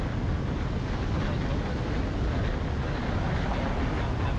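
Steady wind rush buffeting the microphone over the road noise of a car driving along a dirt road.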